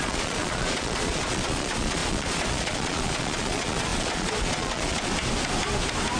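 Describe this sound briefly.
Water rushing and splashing through a sawmill's wooden water wheel, a loud, steady roar of falling water.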